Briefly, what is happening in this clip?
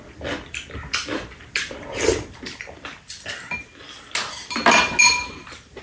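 Chopsticks and spoons clicking and clinking against ceramic bowls and a pan while people eat, in scattered light taps, some with a short ring.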